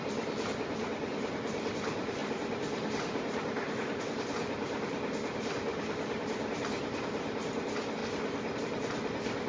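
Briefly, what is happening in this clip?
Fully automatic wet-towel folding and horizontal flow-wrap packaging machine running at production speed: a steady hum with a continuous fast clatter of clicks.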